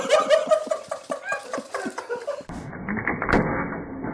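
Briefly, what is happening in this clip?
Two men laughing hard.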